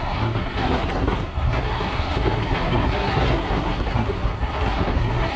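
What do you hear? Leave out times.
Scale RC side-by-side driving along a dirt trail, heard from a camera riding inside its cab: a steady mid-pitched whine over continuous running noise, with frequent short knocks and rattles from the bumps.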